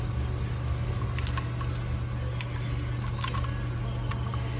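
Light metallic clicks and clinks of steel gearbox parts being handled: a Norton Commando kickstart gear being worked onto its shaft. A handful of scattered clicks, over a steady low hum.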